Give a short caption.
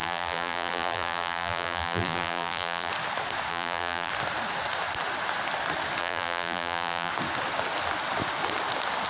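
Steady rain falling, an even hiss with scattered sharp ticks of single drops landing close by.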